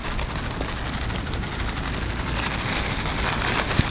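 Rain falling steadily, an even patter with scattered sharp drop ticks.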